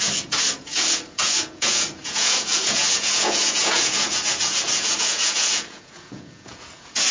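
Steel wire brush scrubbing a steam locomotive's perforated metal spark arrester screen in the smoke box, in a quick run of back-and-forth strokes, to clear soot that has clogged the screen. The scrubbing stops about five and a half seconds in, and one more stroke comes near the end.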